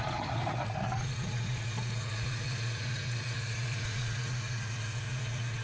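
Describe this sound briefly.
Toilet with a newly installed flush valve flushing and its tank refilling: water rushing steadily over a low hum.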